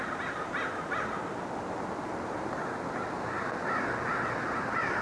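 A flock of crows cawing: four quick caws in the first second and a half, then a further cluster of calls about four seconds in, over a steady background hiss.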